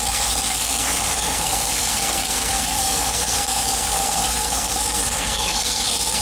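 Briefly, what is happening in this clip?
Whole tilapia frying in hot oil in a pan.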